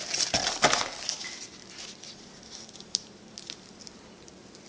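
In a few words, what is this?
packaging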